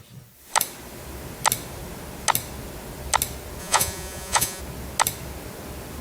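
Seven short, sharp computer mouse clicks, starting about half a second in and coming a little under a second apart, each placing a corner point of a polygon in drawing software. There is near silence between the clicks.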